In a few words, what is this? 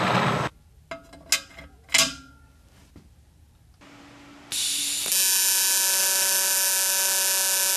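TIG welder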